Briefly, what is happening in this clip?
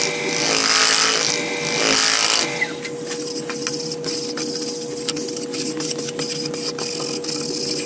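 Laguna wood lathe running with a steady hum while a cloth rubs finish onto the spinning ash heart bowl.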